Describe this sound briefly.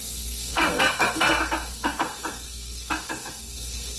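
Pork chops frying in a pan with a steady sizzle.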